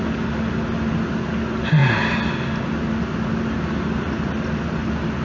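Steady mechanical hum with a constant low tone, broken about one and a half seconds in by one short falling sigh-like sound.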